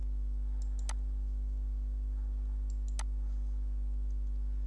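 Computer mouse clicking a few times, near the start, about a second in and again about three seconds in, over a steady low electrical hum.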